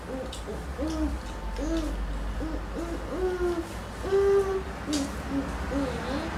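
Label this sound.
humming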